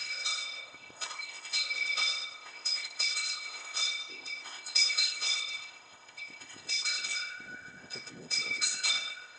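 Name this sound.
crossing bell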